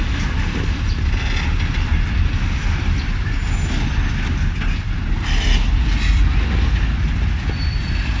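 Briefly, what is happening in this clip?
EMD G16 diesel locomotive's 16-cylinder two-stroke engine running steadily while shunting freight wagons.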